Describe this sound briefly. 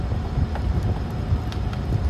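Wind buffeting the microphone, a steady low rumble with scattered light clicks.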